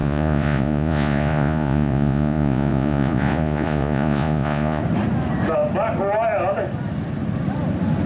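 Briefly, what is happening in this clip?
A field of dirt-track stock cars racing around the oval, their engines running together in a steady, loud drone. Voices come through over the engines at times.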